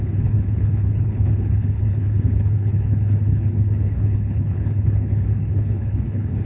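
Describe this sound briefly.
Steady low drone of a Bombardier Q400 turboprop's propellers and engines heard inside the cabin: a constant hum near 100 Hz with fainter engine tones above it and a rumble underneath.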